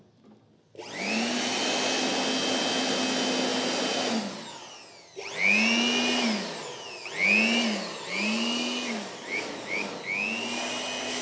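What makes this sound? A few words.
air blower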